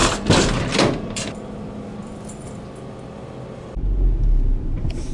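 Keys jangling and metal clicks at a vending machine's door lock, followed by the machine's low hum. About three and a half seconds in, a steady low rumble of a truck driving, heard inside the cab.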